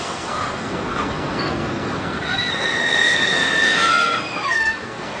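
Surf breaking and washing up a pebble beach in a steady rush. Short high chirps and whistles sound over it, with one longer steady whistle about two and a half seconds in.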